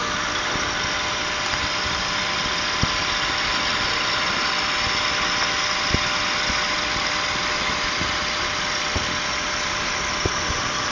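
BiOrb aquarium's air-driven bubble column running: a steady bubbling hiss at the surface over a faint hum, with a few soft pops.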